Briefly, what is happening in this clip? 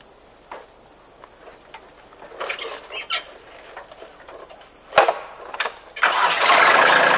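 Shoes scuffing and knocking on the loader arm and hood of a Kubota B2650 compact tractor as it is climbed, in scattered short knocks.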